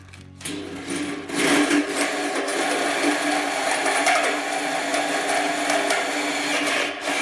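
Cordless drill turning a hole saw that cuts into a stainless steel square tube: a steady grinding whine of the teeth biting the metal, starting about half a second in and running for about eight seconds.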